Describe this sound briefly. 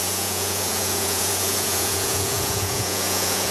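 Plasma cutter cutting through steel welds on a tank hull.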